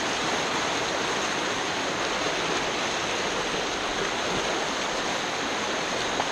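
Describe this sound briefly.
Clark Fork River running fast and shallow over rocks, a steady rush of water with no let-up.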